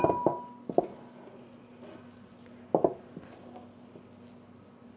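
Metal rolling pin with thickness rings rolling pie dough on a silicone pastry mat: a few knocks and clacks as it starts, another at about one second and a sharp one about three seconds in, with soft rolling between.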